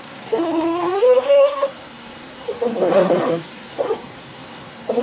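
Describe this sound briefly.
A long-haired cat meowing several times.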